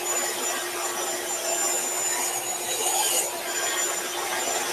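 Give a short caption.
Sliding miter saw running steadily with a high motor whine while it makes repeated shallow passes through a board to cut a dado with many side-by-side kerfs.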